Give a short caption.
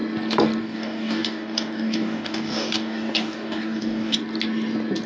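Close-up eating sounds: hands squishing and mixing rice on stainless steel plates, with chewing and many short scattered clicks and clinks.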